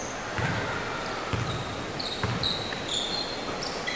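Basketball being dribbled on a hardwood gym floor, thumping about once a second, with the short high squeaks of sneakers on the court in an echoing sports hall.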